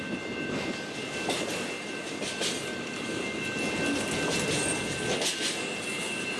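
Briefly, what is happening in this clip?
Freight train of autorack cars rolling past, wheels clacking over rail joints, with a steady high ringing tone held over the rumble.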